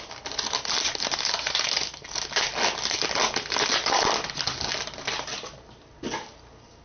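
Foil wrapper of a 2019 XR football trading card pack being torn open and crinkled, a dense crinkling for about five seconds that is loudest in the middle, followed by one short rustle near the end.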